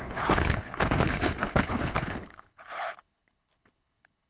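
Radio-controlled foam FPV plane landing on snow, heard from its onboard camera: several sharp knocks and scrapes as it touches down and skids, then the noise cuts off suddenly about two and a half seconds in. After that, only faint ticks a few times a second remain.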